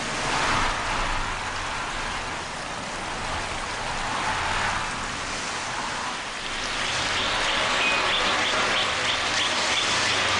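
Wind gusting in swells with a low rumble underneath. From about two-thirds of the way through comes a quick run of short, high chirps.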